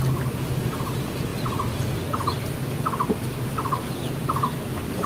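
A bird calling: short calls of three or four quick notes each, repeated about every three-quarters of a second, over a steady low hum.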